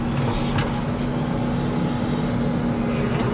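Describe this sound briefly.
Excavator engine running steadily at a constant pitch.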